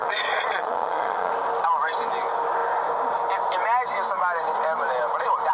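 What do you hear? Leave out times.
A man's voice going on almost without a break inside a car, over a steady hum.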